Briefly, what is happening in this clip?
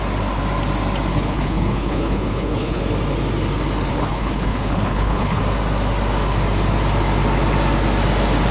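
Flatbed tow truck's engine running steadily with a low hum while its hydraulic bed is tilted down to the ground.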